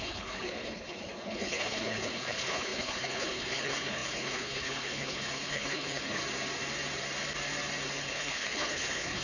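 Countertop blender running steadily, blending a fruit drink. It gets louder about one and a half seconds in and cuts off suddenly near the end.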